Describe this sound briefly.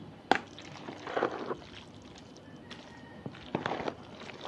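A large spoon stirring mayonnaise-dressed macaroni salad in a plastic basin: wet squishing and sloshing with irregular clicks and knocks of the spoon.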